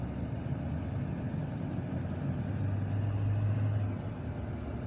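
Inside the cab of a Duramax 6.6 L V8 turbo-diesel pickup driving slowly: a steady engine and road drone, with a stronger low hum for about a second past the middle.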